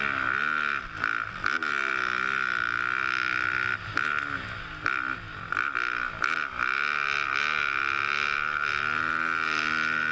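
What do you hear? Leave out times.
Snow bike's dirt-bike engine heard from the rider's helmet, revving up and falling back again and again as it is ridden hard through the gears, with a steady high whine alongside.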